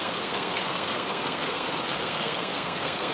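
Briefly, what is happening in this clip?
Steady rain falling: an even hiss with the odd slightly louder drop standing out.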